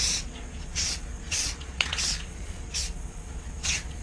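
Aerosol can of crystal clear enamel spraying in short bursts, about seven quick hisses roughly half a second to a second apart, clear-coating a sandblasted forged steel piece.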